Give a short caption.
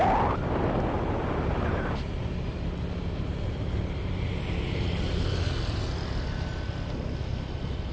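Road noise from a moving vehicle travelling along a street: a steady low rumble.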